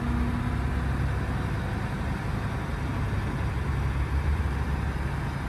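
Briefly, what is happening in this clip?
Heavy diesel earthmoving machinery, a bulldozer and dump trucks, running steadily with a deep rumble and a steady tone that drops in and out.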